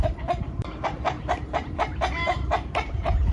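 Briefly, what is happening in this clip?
Chickens clucking.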